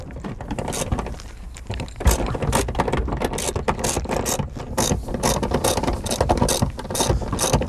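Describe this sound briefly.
Ratchet wrench clicking in quick runs as bolts are undone to take out the seat belts.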